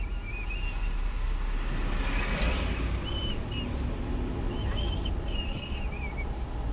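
Car driving slowly on a town street: a steady low rumble of engine and road noise.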